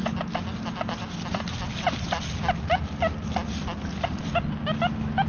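XP Deus metal detector sounding short, wavering low target tones, two to four a second, as the coil is swept back and forth over a deep target that is hard to pinpoint and sounds like iron.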